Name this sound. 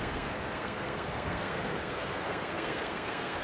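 ocean surf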